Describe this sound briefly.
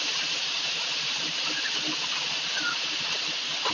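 Steady hiss from a large aluminium pot of broth at a steaming boil.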